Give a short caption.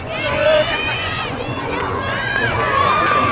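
Several high-pitched voices shouting and cheering in overlapping calls.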